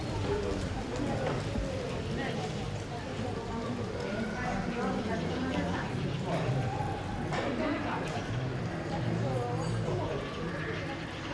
Fourni, Griechenland - Dorfplatz
Am Abend auf dem Dorfplatz. Die Insel ist Autofrei.
Mai 2003
Fourni, Greece, 9 May, ~16:00